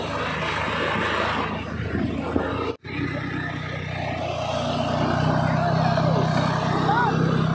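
Steady low engine hum with rolling road noise from the vehicle towing an open farm wagon along a gravel lane, starting after a brief dropout about two and a half seconds in and growing a little louder. Faint voices can be heard at times.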